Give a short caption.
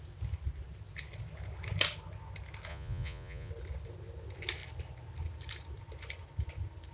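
Plastic 3x3 Rubik's cube being turned by hand: irregular runs of clicking and clacking as its layers are rotated.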